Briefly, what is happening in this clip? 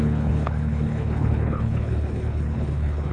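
A steady machine hum with an even stack of overtones, like an electric motor or compressor running.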